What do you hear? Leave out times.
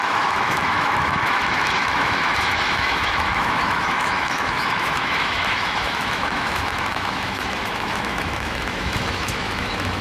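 Outdoor street background noise: a steady hum of traffic.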